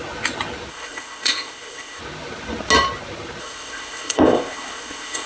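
Metal fork clinking and scraping against a mixing bowl while stirring whole wheat flour and water into dough: four separate clinks, the loudest about four seconds in.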